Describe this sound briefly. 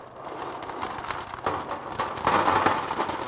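Coarse gravel, the oversize fraction retained on a 19 mm sieve, poured from a metal pan into a metal tray on a balance.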